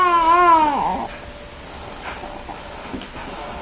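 A baby's long, drawn-out sung coo: one held, slightly wavering tone lasting just over a second, then only faint small sounds.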